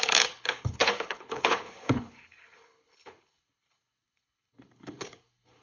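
Wooden skateboard decks being handled and flipped through, knocking against each other in a run of sharp wooden clacks and thuds with some rustling, two of them loudest. The sound cuts off about two and a half seconds in, and a few softer clatters follow near the end.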